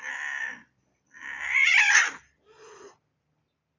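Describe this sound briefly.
Domestic cat yowling in a run of about five drawn-out calls.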